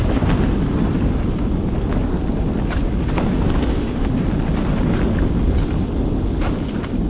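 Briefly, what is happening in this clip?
Wind buffeting the microphone of a moving camera, a steady low rumble, with scattered knocks and rattles from travelling over a rough forest trail.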